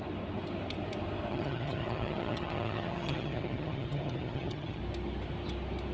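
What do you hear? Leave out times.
Steady hum of a motor vehicle engine running nearby.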